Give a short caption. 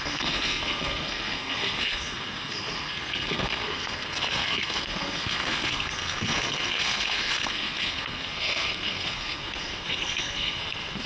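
Wet sloshing and squelching as a hand scoops blood out of the opened body cavity of a butchered wild boar, in irregular sharp splashes and clicks over a steady background hiss.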